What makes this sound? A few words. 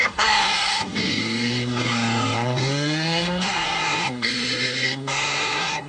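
police siren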